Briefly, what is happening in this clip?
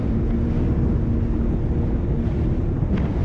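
Sea-Doo personal watercraft running at speed over choppy water, its engine drone half buried under heavy wind buffeting the microphone.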